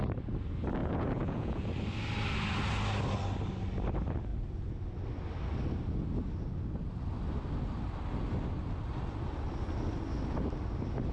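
Strong wind buffeting the microphone over the steady rumble of a moving vehicle. A louder hissing gust swells about one and a half seconds in and fades about two seconds later.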